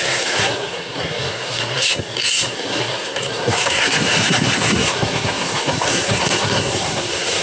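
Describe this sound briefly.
Metal straightedge scraped across fresh sand-and-cement render on a brick pillar, a steady rasping rub as the plaster is levelled.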